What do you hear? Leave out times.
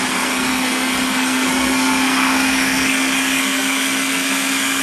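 Food processor motor running loud and steady with a constant hum, chopping cauliflower florets into rice-sized bits.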